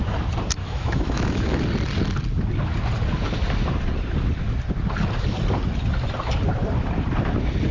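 Strong wind buffeting the microphone in a steady, gusting rumble, with the wash of the open sea and the boat beneath it.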